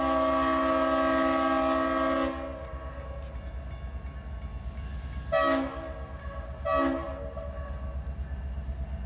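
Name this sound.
train horn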